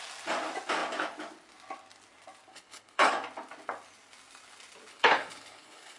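Cookware clatter: a nonstick kadai and spatula knocking on a gas stove, with a cluster of clinks about half a second to a second in and two sharp, loud clanks about three and five seconds in. Hot oil sizzles faintly at the start and dies away.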